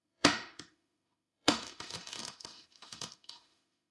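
A hard-boiled egg's shell being cracked: one sharp knock, then about a second later a second knock followed by a couple of seconds of crackling as the shell breaks up.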